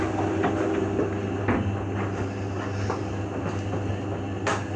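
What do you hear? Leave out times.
Beko WMA 1510 washing machine in its wash cycle: after a short pause, a click and the drum motor starts again with a steady hum, turning the sudsy wet load with sloshing and occasional small clicks.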